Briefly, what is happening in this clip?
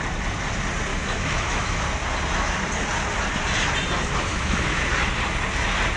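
Heavy diesel engines running steadily, a dump truck and a tracked excavator at work, with road traffic passing.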